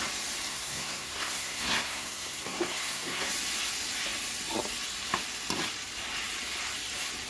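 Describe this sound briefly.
Fried chicken pieces stir-frying with onion, garlic and green chilli in a hot metal pan.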